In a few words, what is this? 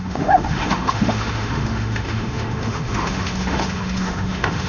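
dog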